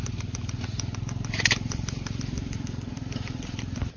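A motor engine running steadily with a low pulsing rumble, with scattered light clicks and one short high hiss about 1.5 seconds in; the rumble cuts off suddenly at the end.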